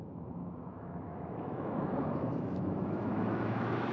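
Low, steady vehicle rumble that grows louder from about one and a half seconds in.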